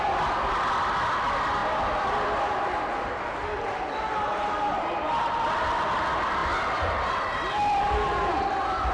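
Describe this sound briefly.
Many indistinct voices talking and calling out, echoing in a large sports hall, with a few dull thuds now and then.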